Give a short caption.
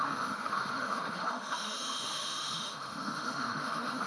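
Scuba diver breathing through a regulator underwater.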